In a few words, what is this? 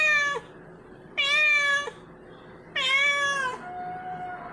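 cat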